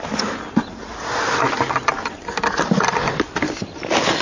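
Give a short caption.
Soil being tipped from a plastic bucket: soft rushing of soil sliding out, with scattered light knocks and clatters from the bucket being handled.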